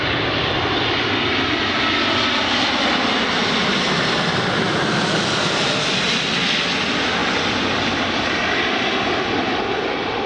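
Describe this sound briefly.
Airbus A350 jet airliner with Rolls-Royce Trent XWB engines passing low overhead on final approach, landing gear down.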